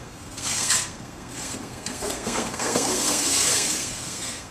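A large sheet of chart paper being flipped over on an easel pad: a short rustle about a second in, then a longer rustle and swish of paper lasting about two seconds.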